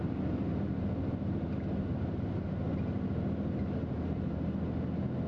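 Steady drone of a Mercedes-Benz Atego bitruck's diesel engine with tyre and road noise, heard from inside the cab while cruising along a highway.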